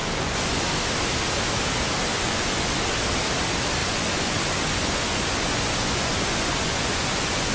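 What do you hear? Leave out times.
Loud, steady static hiss, even and unchanging throughout, with no engine or drilling sound standing out from it.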